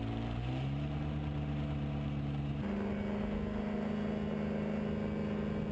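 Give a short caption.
Rotax 582 two-stroke twin engine of an ultralight trike running.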